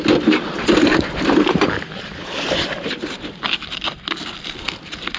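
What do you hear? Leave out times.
Camp gear being handled and packed away: irregular clicks, light knocks and crinkling, with a few louder knocks.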